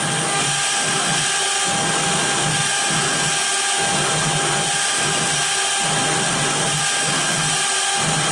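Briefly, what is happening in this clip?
CNC router spindle running with a steady high-pitched whine while a 90-degree V-bit v-carves into a wooden board.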